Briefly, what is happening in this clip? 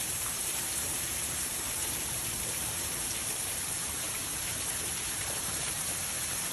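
Hail mixed with heavy rain pelting lawn, pavement and shrubs: a dense, steady hiss made of countless small impacts.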